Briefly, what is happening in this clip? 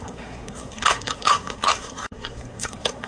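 Close-miked eating sounds: shrimp and clams from a bowl of seafood noodle soup being chewed, with a steady run of small wet mouth clicks.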